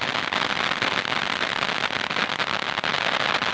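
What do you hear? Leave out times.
Big Bertha firework fountain burning: a steady hiss of spraying sparks with dense crackling throughout.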